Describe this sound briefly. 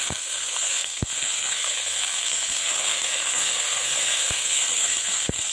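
Cubed eggplant going into hot mustard oil in a steel wok.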